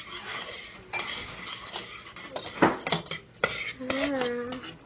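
A spoon stirring Kraft macaroni and cheese in a stainless steel saucepan: continuous wet scraping against the pot, with a few sharp knocks on the metal about three seconds in.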